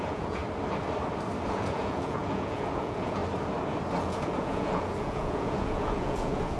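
Escalator running, giving a steady mechanical noise from its moving steps and drive that does not change.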